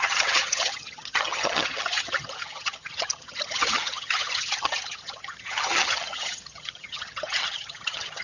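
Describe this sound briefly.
Muddy water splashing and sloshing in irregular bursts as hands scoop and grope through a shallow, mud-bottomed pool.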